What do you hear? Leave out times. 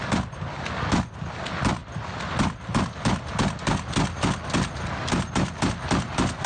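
M2-SLR .50-calibre heavy machine gun firing through an ammunition belt.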